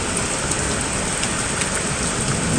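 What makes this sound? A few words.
thunderstorm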